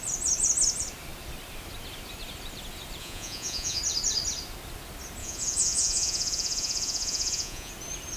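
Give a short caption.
Songbirds singing, several songs overlapping.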